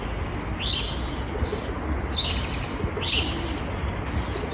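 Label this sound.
bird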